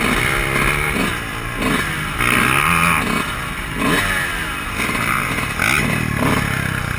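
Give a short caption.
Dirt bike engine running while riding, its revs rising and falling.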